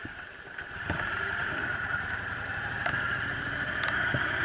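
Yamaha Drag Star 1100's air-cooled V-twin engine running as the motorcycle rides a dirt track, getting louder from about a second in, with a few short knocks.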